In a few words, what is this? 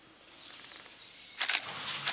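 bird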